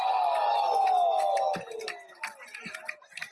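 A voice holding one long, falling vocal note for about two seconds, then a scatter of light clicks.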